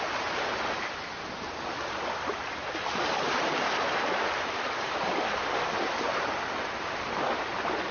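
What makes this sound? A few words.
sea waves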